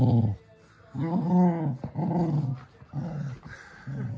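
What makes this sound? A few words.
dog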